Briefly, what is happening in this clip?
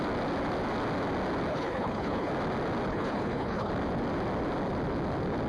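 Loud wind roar on the onboard microphone of a Yamaha YZF1000R Thunderace sportbike at high speed, drowning out its inline-four engine.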